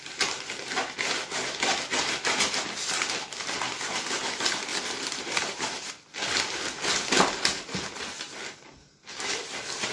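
A plastic bag crinkling and rustling as a dry carp groundbait mix of seeds and powder is stirred in it, with the grains scraping. The stirring stops briefly twice, about six and eight and a half seconds in.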